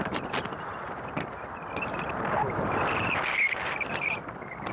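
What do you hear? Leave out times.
Wind buffeting the microphone over boat engines running.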